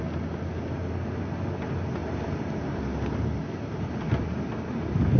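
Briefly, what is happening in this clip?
Thunderstorm rain and wind, a steady rushing noise.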